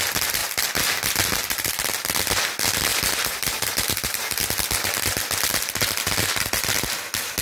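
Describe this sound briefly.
Multicolour crackling fountain firework burning: a continuous rushing hiss of sparks, thick with rapid crackling pops.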